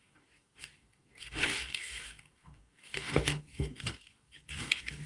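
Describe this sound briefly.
Square of origami paper being folded in half and its crease pressed down by hand: about four short bursts of paper rustling and rubbing, with quiet gaps between.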